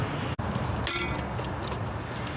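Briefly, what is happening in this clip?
A single sharp clink of a hard object.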